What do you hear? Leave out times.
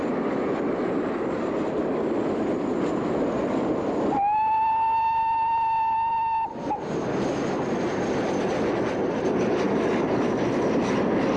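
Great Western steam locomotive hauling a passenger train, running with a steady rumble of exhaust and wheels. Its whistle sounds two long blasts.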